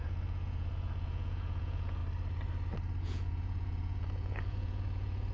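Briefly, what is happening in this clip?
BMW F750GS's 853 cc parallel-twin engine running at a low, steady pace while riding, heard from on the bike.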